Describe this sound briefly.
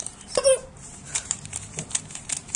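Plastic 3x3 Rubik's cube turned fast by hand: the layers click and rattle in quick runs of turns.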